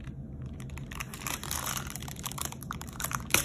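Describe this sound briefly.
Clear plastic protective film on a diamond painting canvas crinkling in a few short rustles as it is worked and pulled back by hand.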